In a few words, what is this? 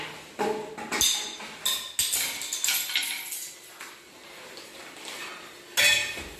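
kitchen utensils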